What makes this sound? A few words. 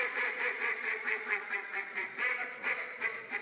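duck call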